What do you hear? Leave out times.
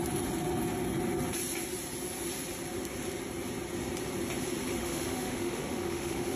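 Wok cooking: a steady noise from the gas wok burner and the rapidly boiling stock, with a metal ladle clinking and scraping against the steel wok every so often.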